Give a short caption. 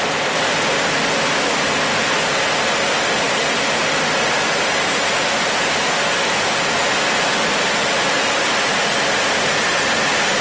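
Steady rushing noise inside a jet aircraft's cockpit: airflow over the canopy mixed with engine noise, with a faint high steady whine, unchanging through a bank and a low-level pass.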